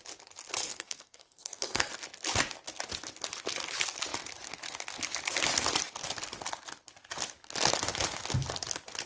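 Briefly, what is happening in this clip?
Cellophane shrink-wrap on a perfume box crinkling as fingers pick at it and peel it away.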